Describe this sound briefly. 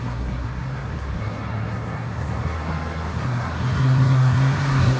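Road traffic, cars running on a city street.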